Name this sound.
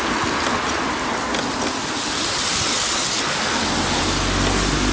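traffic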